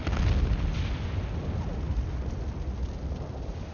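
Rumbling booms of naval gunfire and shell explosions, a few sharp bangs within the first second over a heavy low rumble that slowly dies away.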